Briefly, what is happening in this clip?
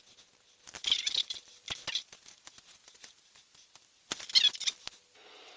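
Scissors cutting a thin plastic sheet, in several short runs of quick snips and crackles with pauses between.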